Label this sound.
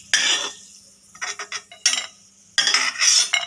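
cooking utensils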